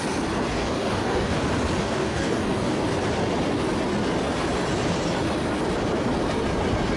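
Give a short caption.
Cars of a mixed manifest freight train rolling past at close range: a steady, loud rumble and clatter of steel wheels on the rails.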